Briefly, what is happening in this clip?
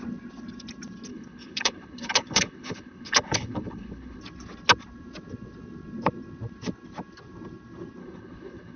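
Steel sash clamps and beech door-frame parts being handled and fitted on a bench: scattered knocks and clicks of wood and metal.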